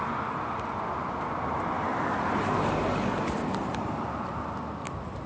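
A passing vehicle's road noise: a smooth rush that swells to its loudest about halfway through, then fades. A few faint crackles of dry leaves near the end.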